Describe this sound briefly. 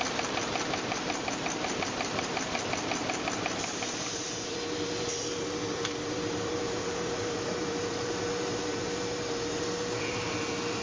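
Envelope folding and gluing machine running at speed, a fast, even mechanical clatter from its feeder and rollers over a steady hum.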